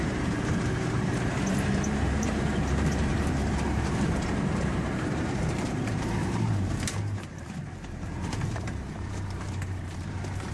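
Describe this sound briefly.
Land Rover Defender 130's engine running under load as it drives over a rough offroad track, heard from inside the cab, with scattered knocks and rattles.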